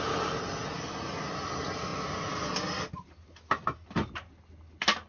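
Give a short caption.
Hose-fed gas torch burning steadily with a rushing hiss as it heats copper pipe and brass fittings for soldering.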